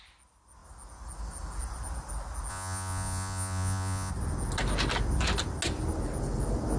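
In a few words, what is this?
air rifle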